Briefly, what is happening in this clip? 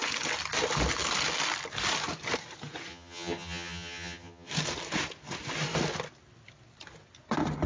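Unboxing sounds: packing tape and cardboard tearing on a shipping box, and plastic wrapping crinkling as items are handled. They come in several bursts of rustling, with a few sharp knocks and clicks between them.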